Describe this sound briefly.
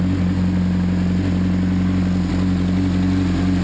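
A 2004 Honda CBR600RR's inline-four engine, with 14,000 miles on it, idling steadily just after starting, through a Devil slip-on exhaust.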